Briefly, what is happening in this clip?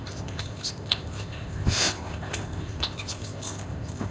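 People eating: chewing and mouth smacks with scattered sharp clicks, a few louder ones, over a steady low hum.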